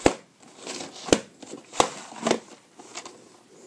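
Plastic VHS cassette and its clamshell case being handled: about five sharp plastic clicks and knocks with light rustling between them.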